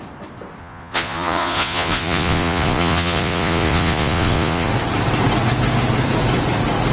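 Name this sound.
truck engine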